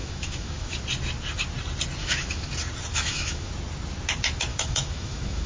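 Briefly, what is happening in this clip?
Scattered small clicks, taps and short scratchy scrapes as plastic eyeshadow compacts and glitter jars are handled and powder is scraped into a glass dish.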